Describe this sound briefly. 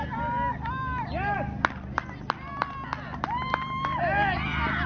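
Many kids' voices chattering and calling over one another, over a steady low hum, with scattered sharp clicks.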